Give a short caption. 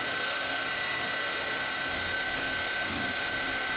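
Embossing heat gun running steadily, a fan-motor whine with a high steady tone, heating embossing glaze to melt it.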